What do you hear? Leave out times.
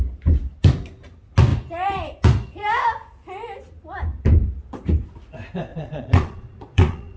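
A basketball bouncing on a concrete patio: many sharp bounces at an uneven pace, with voices in between.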